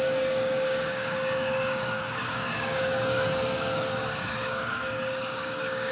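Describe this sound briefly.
Upright bagless vacuum cleaner running steadily as it is pushed over carpet, its motor holding one steady whine.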